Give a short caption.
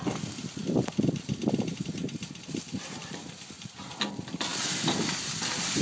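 Clatter and knocks of a small metal kettle being handled on a barbecue's grill grate.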